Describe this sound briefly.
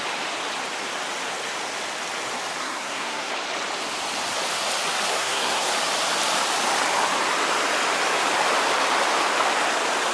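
A stream running.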